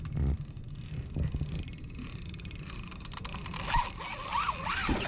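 Wind rumbling on the microphone on an open boat, with a thin wavering whine in the last couple of seconds and a single knock about four seconds in.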